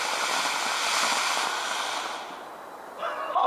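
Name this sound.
firework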